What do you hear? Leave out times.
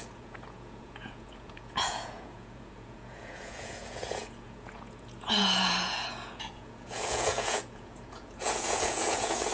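Close-miked eating of Korean instant ramyun.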